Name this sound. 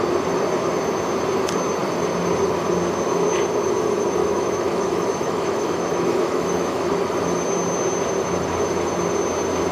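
inclined lift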